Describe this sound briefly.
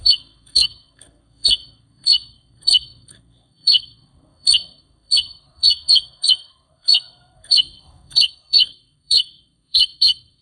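Javan tesia calling.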